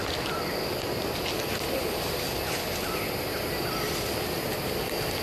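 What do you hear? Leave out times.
Outdoor ambience of scattered short, high animal chirps and sharp clicks over a steady high hum and a low rumble.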